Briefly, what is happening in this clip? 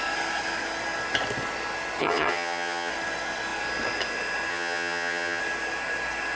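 Craft heat gun blowing steadily, its fan running with a faint whine, drying wet paint.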